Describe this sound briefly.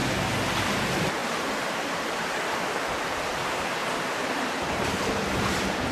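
Water rushing through a corrugated steel culvert, heard from a canoe inside the pipe.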